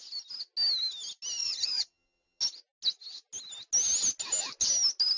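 A small animal's high-pitched squeaks and chirps: a run of short calls whose pitch slides up and down, in several bursts with a brief pause partway through.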